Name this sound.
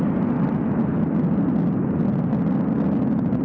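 jet engine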